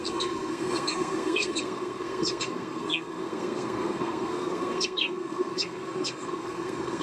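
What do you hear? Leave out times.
Many short, high, downward-slurred bird chirps, some in quick runs, over a steady low hum.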